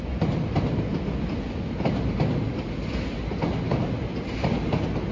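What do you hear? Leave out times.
Electric commuter train rolling across the station throat.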